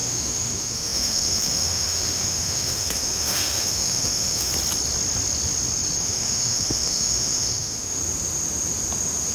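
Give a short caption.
Crickets trilling in a steady, continuous high tone.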